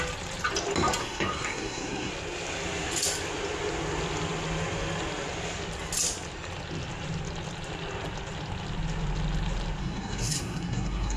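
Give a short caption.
Steel ladle stirring and clinking against a kadhai of sugar syrup bubbling at the boil, in several spells of clatter with single sharp clinks in between. The syrup is being tested for one-string consistency.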